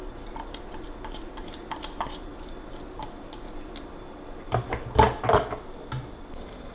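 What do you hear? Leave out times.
Small knocks and scrapes of finely chopped green beans and carrots being emptied out of a glass chopper bowl onto a plate.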